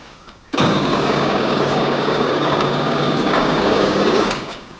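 Electric garage door motor running, starting suddenly about a second in and running steadily with a low hum for nearly four seconds before winding down.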